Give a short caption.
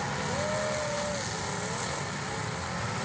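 Engines of several demolition derby cars running and revving together in a steady, loud din.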